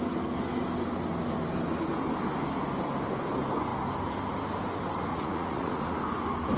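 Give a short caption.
Heavy diesel trucks passing close by, engines running over a steady rumble of road traffic.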